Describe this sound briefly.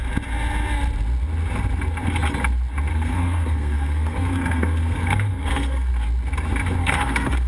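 Off-road vehicle's engine running under changing throttle, a deep rumble that rises and falls, with knocks and rattles from the body jolting on rough ground.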